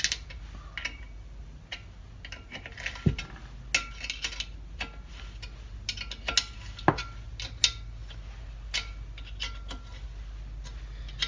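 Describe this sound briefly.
Irregular small metal clicks and clinks of a spanner working the sump plate bolts of a BSA Fury crankcase. The bolts are being nipped up gently, just enough to compress their spring washers.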